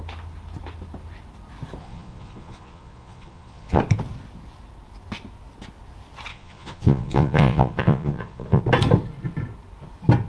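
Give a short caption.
Hard metal clunks and knocks from engine parts being handled in a disassembled Lycoming O-360 crankcase.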